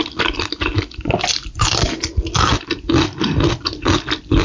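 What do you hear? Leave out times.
Close-up eating sounds: rapid wet chewing with frequent crunches, as of fried cream shrimp and kimchi.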